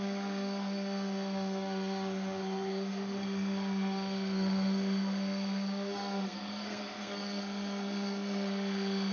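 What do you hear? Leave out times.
DeWalt random orbital sander running steadily while sanding the edge of a walnut slab.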